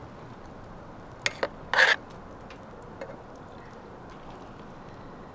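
A metal spoon clinking and scraping against a stainless steel cup as rice is stirred into broth. There are two light clicks, then a louder short scrape about one and a half seconds in, over a steady background hiss.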